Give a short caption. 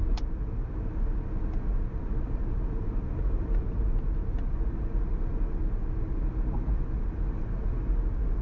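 Steady road and engine noise of a car driving.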